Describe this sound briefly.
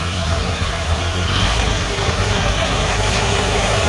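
Allis-Chalmers farm tractor engine running steadily at low speed as the tractor is driven slowly.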